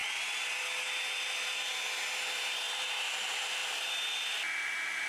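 Revlon One Step hair dryer brush switched on: its motor spins up with a rising whine, then blows steadily with a high whine over the rush of air. About three-quarters of the way through the whine drops in pitch as the speed setting is changed.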